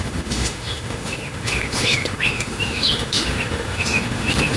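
Rain falling on a glass patio table and wet paving, with scattered drip clicks. From about two seconds in, a bird gives a run of short chirps.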